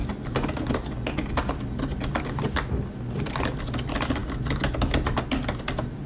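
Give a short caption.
Typing on a computer keyboard: irregular runs of quick keystrokes with short pauses between them.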